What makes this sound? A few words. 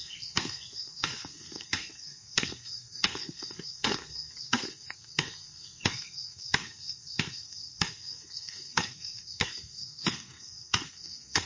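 stick blows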